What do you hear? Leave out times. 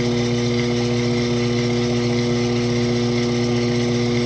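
Sherline mini mill's spindle motor running steadily at constant speed, a hum with several steady tones over a light whir, while an edge finder in the spindle locates the edges of the work.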